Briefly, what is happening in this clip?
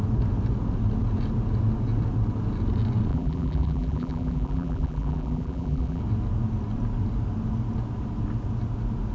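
Steady low rumble of a car driving at freeway speed, heard from inside the cabin: tyre and road noise with the engine underneath.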